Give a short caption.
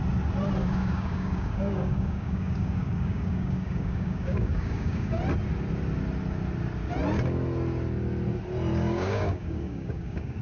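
Dodge Charger SRT Hellcat's supercharged V8 heard from inside the cabin, droning steadily at freeway cruising speed.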